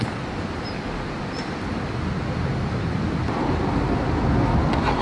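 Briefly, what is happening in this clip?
Steady hiss of rain.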